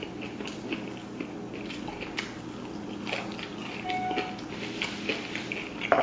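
Close-up chewing of fried soft shell crab, with many small crisp crackles from the fried coating and shell. A short, louder sound stands out near the end.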